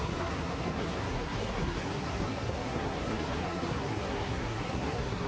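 Niagara's Horseshoe Falls: a steady, dense rush of a huge volume of water pouring over the brink.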